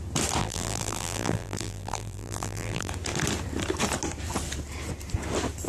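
Cat playing with a small toy on a rug: irregular crinkling and rustling with scattered sharp clicks, busiest about three seconds in.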